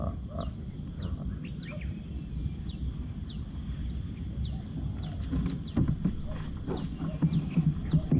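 Steady high-pitched insect drone from the riverside, with a short falling chirp repeating about three times every two seconds. Two sharp knocks stand out about five and a half and eight seconds in.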